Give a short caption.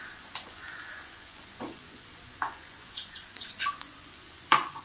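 Wooden spatula knocking and scraping against a metal pan while stirring a thick, wet paste. Scattered taps.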